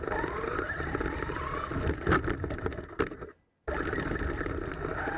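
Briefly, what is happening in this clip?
Electric motor of a WLtoys A979 RC monster truck whining and rising in pitch again and again as it accelerates, over the rattle and crunch of its tyres on gravel.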